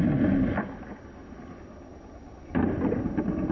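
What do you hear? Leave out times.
Skateboard wheels rolling hard over concrete, going quieter for a moment as the board leaves the ground.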